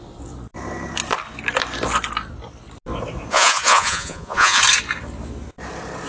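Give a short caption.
A car tyre crushing small brittle objects one after another: separate bursts of crunching and cracking, split by abrupt cuts.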